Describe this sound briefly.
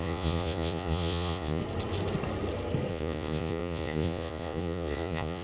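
Bicycle rolling over pavement, heard through a camera mounted on it: a steady low rumble with scattered small rattles and knocks.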